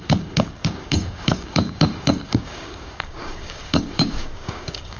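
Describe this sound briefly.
A hammer driving steel tent pegs into gravel.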